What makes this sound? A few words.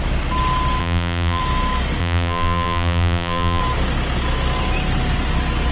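reversing alarm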